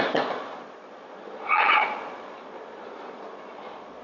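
A quick run of sharp clacks from the cable machine as the handles are pulled up into position, then a short, forceful exhale through the mouth about two seconds in.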